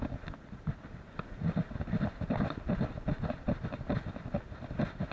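Action camera in its housing on a dog's chest harness, knocking and rubbing against the dog's fur and harness as the dog moves: an irregular run of close-up bumps and rustles, several a second, loudest about two and a half seconds in.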